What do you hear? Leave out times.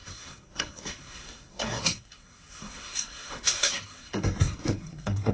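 Sheet steel being handled and worked in a bench slip roll: irregular metallic clatter, scraping and knocks.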